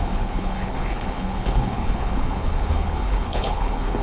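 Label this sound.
mouse and keyboard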